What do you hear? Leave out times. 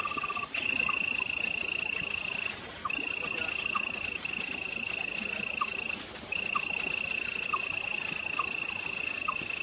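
Outdoor insect chorus.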